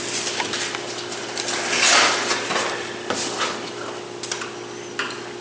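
Paper rustling and crinkling as a greeting-card envelope is opened and the card drawn out, with the loudest rustle about one and a half seconds in and lighter ones after.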